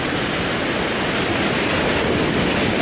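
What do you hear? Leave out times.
Ocean waves breaking and washing over a rocky shore.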